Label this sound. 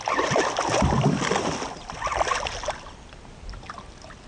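fish splashing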